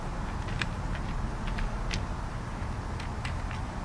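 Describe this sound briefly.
Light, sparse plastic clicks and taps as the screwed-together plastic housing half of a Burndy Patriot battery-powered hydraulic crimper is lifted off.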